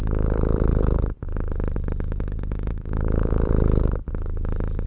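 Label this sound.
cat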